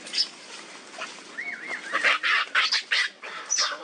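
Macaques screaming during a chase and attack: a short wavering squeal, then a run of harsh, loud screams, about three a second, through the second half.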